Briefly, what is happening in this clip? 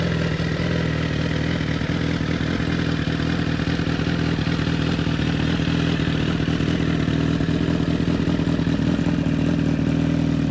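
Suzuki GSX-R1000's inline four-cylinder engine idling steadily through a Pro Race aftermarket exhaust.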